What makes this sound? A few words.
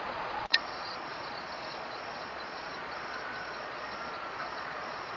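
insect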